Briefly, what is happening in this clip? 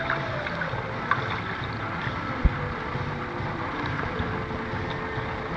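Swimming-pool water lapping and splashing at the tiled edge over a steady background rumble.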